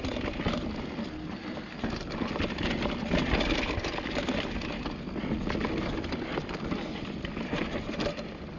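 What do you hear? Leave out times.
Full-suspension mountain bike riding fast down a rough dirt forest trail: steady tyre noise on dirt with continual rattling and knocking from the bike over roots and bumps.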